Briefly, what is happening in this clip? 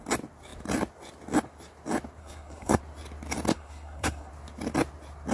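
Morakniv knife blade shaving curls off a small stick.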